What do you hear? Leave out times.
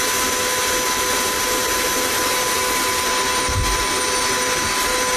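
A hand wire brush scrubs the rusty steel blade of a trowel in a few quick strokes.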